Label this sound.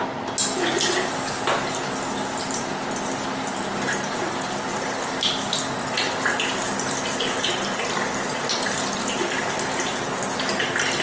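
water tap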